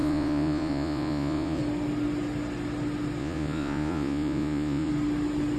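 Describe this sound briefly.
Steady electric hum from an ANCA MX7 Linear CNC tool and cutter grinder standing powered up.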